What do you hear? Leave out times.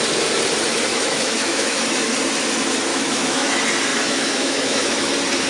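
Roborock S6 MaxV robot vacuum running steadily: its suction fan and brushes work along the edge of a hard floor, picking up quartz sand.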